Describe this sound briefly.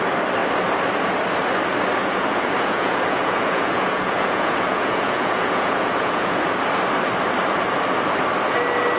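Interior of a KORAIL Airport Railroad train car running at speed: a steady rushing rumble of wheels and car body.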